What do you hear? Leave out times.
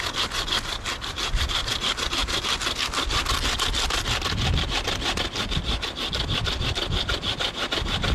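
Bucksaw with a Bahco 21-inch dry-wood blade cutting deep into a thick fallen tree trunk, in steady back-and-forth strokes.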